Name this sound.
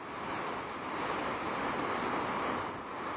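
waterfall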